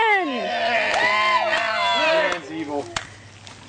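A small group's voices: one drawn-out call falling in pitch, then several people calling out at once, dying down about two and a half seconds in. A single sharp click comes near the end.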